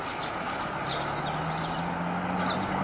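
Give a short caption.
Outdoor ambience: a steady background hiss with small birds chirping now and then, high and brief, over a faint low hum.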